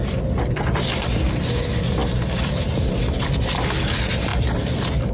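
Paper bills and a budget envelope being handled: faint rustling and soft scattered taps over a steady low hum.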